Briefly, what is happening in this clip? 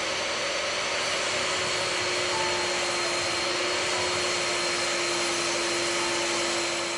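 DeWalt DW745 table saw running at full speed with its blade spinning: a steady, loud rush of noise with a faint high whine.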